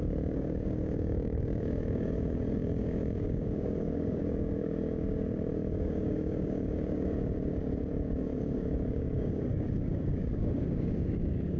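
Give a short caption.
Suzuki DR-Z250's single-cylinder four-stroke engine running at road speed, with wind rush.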